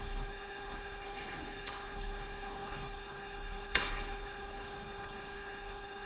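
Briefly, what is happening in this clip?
Steady electrical hum.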